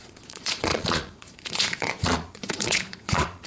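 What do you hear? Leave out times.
Puffy pink slime with clay mixed in, being stretched, poked and pressed flat by hands, giving many small sharp pops and clicks.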